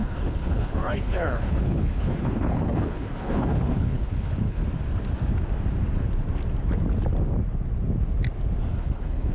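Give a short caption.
Wind buffeting the camera microphone with a steady low rumble, over the wash of waves and surf.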